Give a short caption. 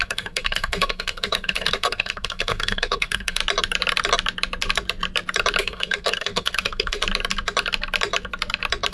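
Typing on an IDOBAO ID80 mechanical keyboard with Glorious Panda tactile switches and ABS doubleshot keycaps: a fast, steady stream of key clacks.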